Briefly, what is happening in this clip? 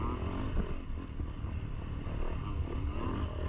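Dirt bike engine running on a trail ride, its revs rising and falling as the rider works the throttle through the gears, with heavy wind rumble on the bike-mounted microphone.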